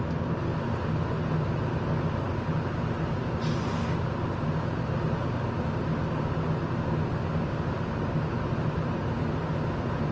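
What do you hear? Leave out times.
Steady whirr of an electric desk circulator fan running.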